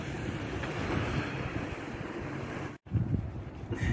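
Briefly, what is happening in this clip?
Inline skate wheels rolling on wet asphalt, a steady noisy hiss with wind buffeting the microphone.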